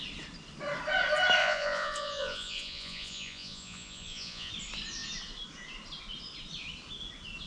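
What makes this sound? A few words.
rooster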